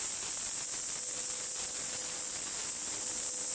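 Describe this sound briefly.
Weidner single-disc rotary floor scrubber running steadily on a stone floor: a constant motor hum under a strong, even hiss.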